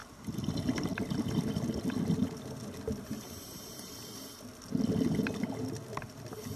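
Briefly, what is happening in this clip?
Scuba diver breathing underwater through a regulator.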